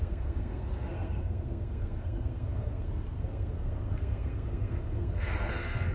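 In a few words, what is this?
water tap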